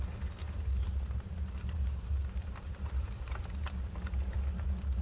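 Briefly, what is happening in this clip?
Wood fire crackling inside a newly welded steel stove during its first burn-in, with sharp irregular pops over a steady low rumble.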